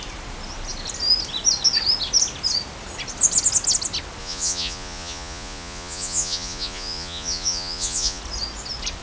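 Short, high chirping calls in several quick bursts: the begging calls of a fledgling Eurasian blackbird waiting to be fed by an adult male.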